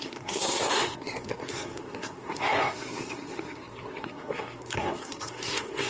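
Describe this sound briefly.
A person slurping beef noodle soup noodles from a paper cup.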